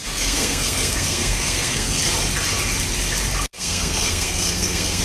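Steady rushing background noise with a low hum, cutting out abruptly twice: just after the start and a little past halfway.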